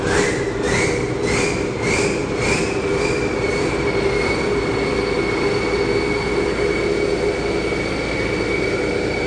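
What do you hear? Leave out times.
Custom-built tracked rice combine harvester running loudly, a steady mechanical din topped by a high whine.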